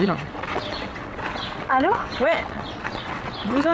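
Speech: a few short bursts of voice, the words not made out.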